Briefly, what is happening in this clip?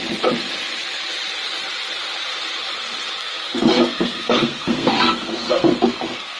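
A teler pitha (rice-flour batter cake) deep-frying in oil in a cast-iron kadai, sizzling steadily.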